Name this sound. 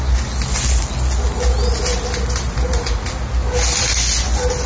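paper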